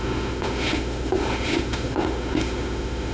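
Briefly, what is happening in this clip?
Metal spoon stirring thick cake batter in a bowl: faint scraping with scattered light clicks of the spoon against the bowl.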